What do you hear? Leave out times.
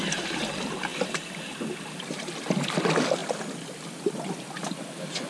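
Water lapping and slapping against the hull of a drifting boat, with wind on the microphone and scattered small knocks.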